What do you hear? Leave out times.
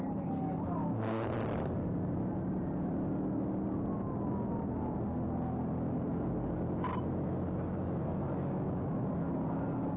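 Police cruiser at highway speed heard from inside the cabin: a steady engine-and-road drone.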